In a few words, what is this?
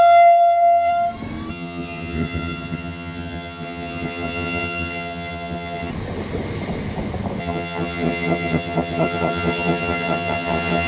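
train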